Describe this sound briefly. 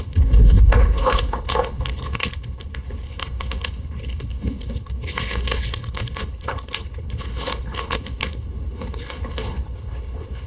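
Pet rats nibbling and crunching dry snack crumbs and a biscuit, a run of small quick clicks and crackles.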